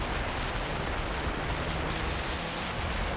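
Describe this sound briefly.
Lotus sports car at speed on a race track, heard from onboard: a steady rush of wind and road noise, with the engine's note climbing slowly in pitch under acceleration and falling back a few times at shifts or lifts.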